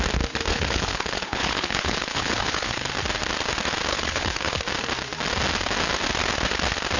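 Ground fountain firework spraying sparks, with a loud, dense crackling hiss that keeps going, dipping briefly a couple of times.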